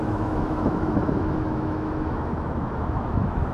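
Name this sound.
e-scooter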